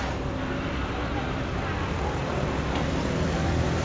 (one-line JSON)
{"title": "Sec., Ankang Rd., Xindian Dist., New Taipei City - In the market entrance", "date": "2012-01-18 17:15:00", "description": "In the market entrance, Traffic Sound\nZoom H4n+ Rode NT4", "latitude": "24.96", "longitude": "121.50", "altitude": "25", "timezone": "Asia/Taipei"}